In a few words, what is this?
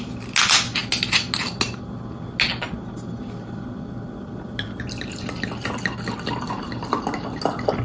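wine pouring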